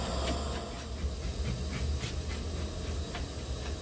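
Knife blade scraping the hair off a scalded goat carcass's skin in short, irregular strokes, several a second.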